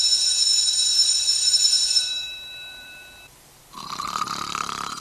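A high, bell-like ringing of several steady tones that starts suddenly and fades out over about four seconds, then a snore about four seconds in.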